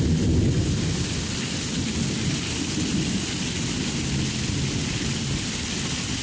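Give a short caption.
Heavy thunderstorm rain falling steadily.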